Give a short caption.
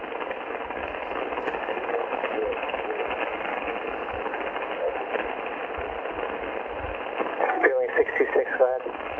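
Shortwave aeronautical radio heard through an Icom IC-R30 in upper sideband: steady static hiss with faint, garbled voices of air traffic fading in and out.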